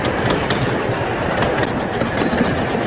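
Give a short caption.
Miniature 15-inch gauge live-steam train rolling along its track with a steady clatter of wheels on rails.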